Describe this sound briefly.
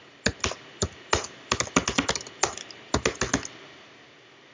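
Typing on a computer keyboard: quick runs of keystrokes in several bursts.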